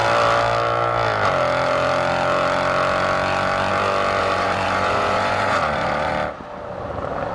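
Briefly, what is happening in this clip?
Mercedes-Benz CL63 AMG's naturally aspirated V8 on its stock exhaust, heard from inside the cabin under hard acceleration, the revs climbing steadily.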